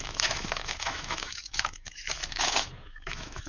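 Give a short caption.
Clear plastic packaging crinkling and rustling as a rolled diamond painting canvas inside it is unrolled and handled, with irregular crackles throughout.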